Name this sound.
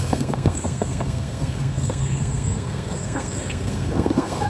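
chicken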